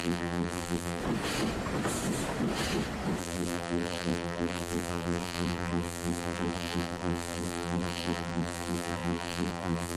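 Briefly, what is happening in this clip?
BR Fairburn 2-6-4 tank locomotive working a passenger train, heard from an open window of the leading carriage: a steady rumble of the train in motion with a regular, even beat of the engine's exhaust and wheels running through the whole stretch.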